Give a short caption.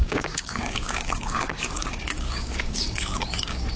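Close-miked mouth sounds of eating a spicy chicken-feet salad with instant noodles.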